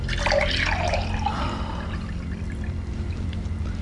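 A drink poured into a glass for about a second, the pitch rising as the glass fills.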